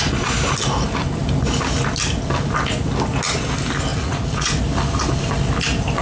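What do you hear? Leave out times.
Close-up eating sounds: chewing, with chopsticks clicking irregularly against plates and bowls, over a steady low hum.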